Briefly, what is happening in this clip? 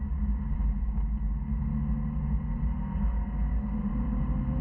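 Porsche flat-six engine pulling hard at track speed, heard from inside the cabin over a constant low road and wind rumble.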